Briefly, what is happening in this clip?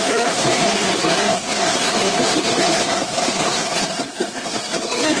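Steady hiss of water boiling in a glass pot over a homemade drink-can alcohol stove, under a steady high-pitched whine.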